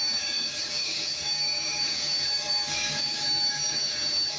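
Steady whirring of an automated PCB-processing machine as its head works over a panel of circuit boards, with a high, even whine over the noise.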